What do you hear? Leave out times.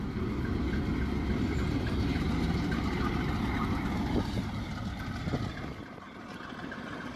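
Diesel locomotive engine running with a steady low rumble.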